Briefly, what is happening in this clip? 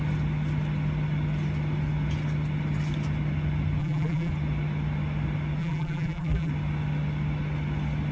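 Steady low hum inside the cabin of a Boeing 737-800 standing at the gate.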